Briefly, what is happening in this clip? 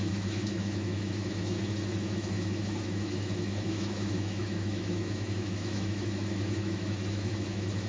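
Old washing machine running, a steady deep motor hum over a constant whir, unchanging throughout.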